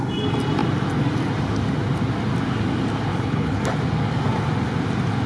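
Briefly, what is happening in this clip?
Steady low background rumble of outdoor ambience.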